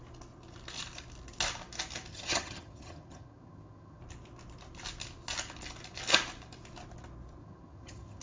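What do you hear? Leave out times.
Panini basketball card packs being torn open.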